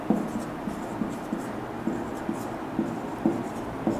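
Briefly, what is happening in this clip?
Marker pen writing on a whiteboard.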